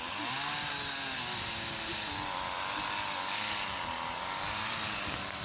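Petrol brush cutter (string trimmer) running while mowing grass, its engine revving up and down.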